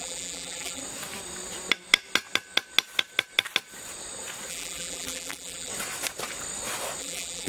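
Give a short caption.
Steady high-pitched insect buzzing, broken by sharp, ringing taps.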